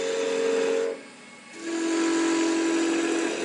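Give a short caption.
Skew chisel shaving a spinning wooden blank on a lathe: a steady cutting sound with a held tone.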